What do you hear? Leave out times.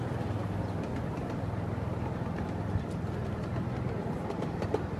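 Miniature railway train running along its track with a steady low rumble.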